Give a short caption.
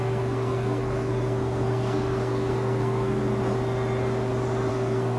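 Steady machine hum from spray-painting equipment: a low drone with a higher steady tone above it, unchanging throughout.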